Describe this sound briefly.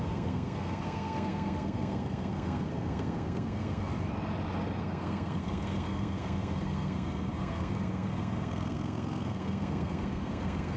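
Harley-Davidson Sportster 883's air-cooled V-twin running under way, a steady engine note for most of the stretch.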